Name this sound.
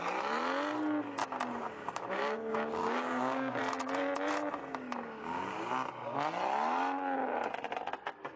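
car exhaust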